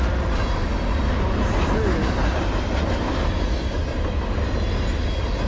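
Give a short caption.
Freight cars loaded with empty garbage containers rolling past close by, steel wheels running steadily on the rails.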